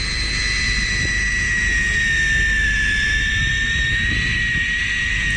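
Electric fishing reel's motor winding in line under load with a steady high whine, hauling a hooked fish up from deep water. The pitch starts to fall near the end as the winding slows. A low rumble of boat and sea noise runs underneath.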